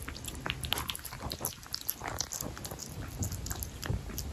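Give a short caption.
A kitten chewing wet cat food: faint, quick, irregular wet clicks and smacks of its mouth at the food.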